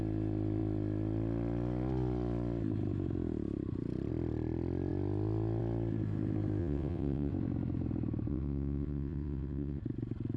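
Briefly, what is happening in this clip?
Pit bike's small single-cylinder four-stroke engine being ridden hard, its pitch repeatedly revving up and dropping back as the throttle is worked.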